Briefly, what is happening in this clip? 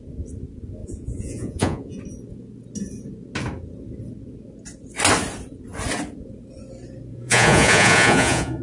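A metal pie pan and oven rack handled as the pie goes into the oven: a few scattered knocks and clinks.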